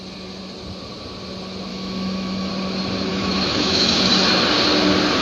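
Electric freight locomotive approaching and passing close by, growing steadily louder. A steady low hum gives way about three seconds in to a rising rush of wheels on rails, loudest as the locomotive and the first wagons go past near the end.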